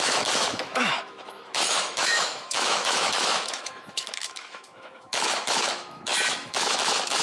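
9mm CZ Shadow 2 pistol firing rapid pairs of shots at close targets, with a short break in the shooting about four seconds in before more pairs follow.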